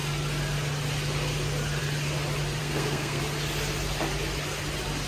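Steady ride noise inside a descending Hitachi lift car: an even hum with a constant low tone under a soft rush of air.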